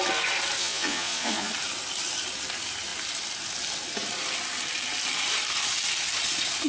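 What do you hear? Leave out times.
Boiled potato pieces frying in spiced oil in a kadhai, sizzling steadily as they are stirred with a wooden spatula. A few sharp knocks from the spatula against the pan stand out.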